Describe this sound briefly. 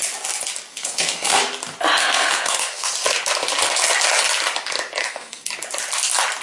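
MoYu WeiLong GTS 2 3x3 speedcube being turned fast in the hands: a continuous rapid clatter of plastic pieces clicking as the layers turn.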